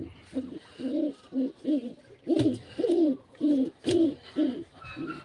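Domestic pigeon cooing in a quick run of short, low hoots, about two to three a second, with a couple of sharp taps among them.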